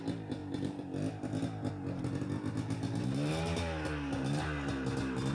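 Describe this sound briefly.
Dirt bike engine revving up and down over and over.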